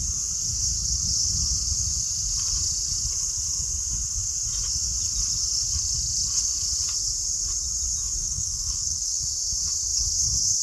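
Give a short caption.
Insects singing in a steady, high-pitched forest chorus, over a low, uneven rumble.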